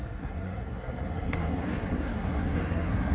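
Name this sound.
freight train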